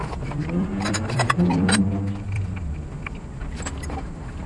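Metal clinks and clicks from a hex wrench and the blade's arbor bolt and parts being handled while the blade of a Makita 10-inch miter saw is taken off. Behind them a passing engine hum rises and then falls over about two and a half seconds.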